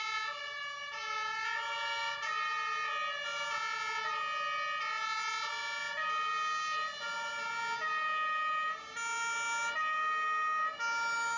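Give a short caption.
Two-tone sirens (Martinshorn) of several German fire engines sounding together, out of step with one another, so the high-low pairs overlap into a dense alternation. They start abruptly.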